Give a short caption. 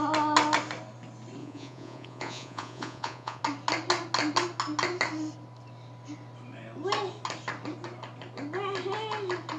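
A young child's voice singing and chanting in bursts without clear words, over quick, even hand claps.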